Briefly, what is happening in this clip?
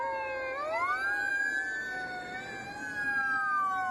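Wailing sirens of Boston Fire Engine 20, a 2020 E-One Typhoon pumper, and dive-rescue unit J20 on an emergency response. The sirens rise and fall over and over, overlapping as two sound together, and grow louder as the trucks approach.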